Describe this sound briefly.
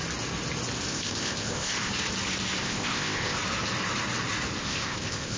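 Steady rain falling and pattering on the ground and puddles: a dense, even hiss full of small drop ticks.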